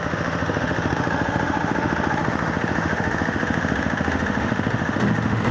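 Zubr 12 hp motor-tractor's single-cylinder diesel engine running steadily under way, with a fast, even knock of its firing strokes.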